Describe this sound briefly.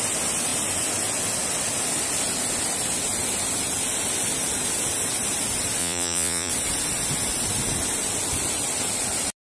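Water of a rocky mountain stream rushing and splashing over boulders in a steady, loud rush.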